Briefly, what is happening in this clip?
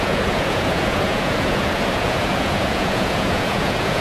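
Steady rushing noise of a DJI Phantom FC40 quadcopter in flight, its propellers and the passing air heard from the camera on board, with a faint steady low hum underneath.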